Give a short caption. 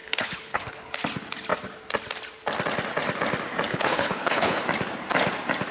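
200-shot firework barrage cake firing.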